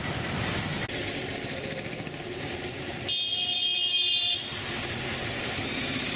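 Auto-rickshaw ride in street traffic: a steady mix of small engine and road noise, with a vehicle horn sounding once for just over a second, about three seconds in.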